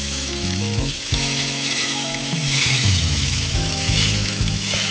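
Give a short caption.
Salmon fillets sizzling on the hot grill grate of a Ninja Foodi Smart XL Grill, a steady hiss, with a few light knocks as fillets are set down.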